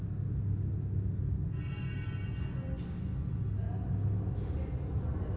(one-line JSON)
{"title": "cologne, hahnenstrasse, kölnischer kunstverein, foyer", "date": "2008-06-04 12:03:00", "description": "soundmap: köln/ nrw\naufnahme von resonanzen einer klanginstallation von Mark Leckey im foyer des Kölnischen kunstvereins\nproject: social ambiences/ listen to the people - in & outdoor nearfield recordings", "latitude": "50.94", "longitude": "6.94", "altitude": "55", "timezone": "Europe/Berlin"}